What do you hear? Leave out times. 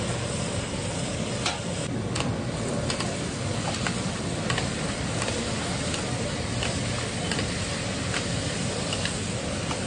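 Diced potatoes sizzling in hot oil in a large iron kadhai, with a metal spatula scraping and clicking against the pan now and then as they are stirred.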